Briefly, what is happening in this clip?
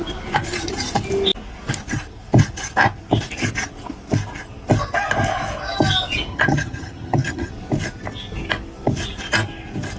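Irregular knocks and clicks of hands-on food preparation, with chickens clucking now and then in the background.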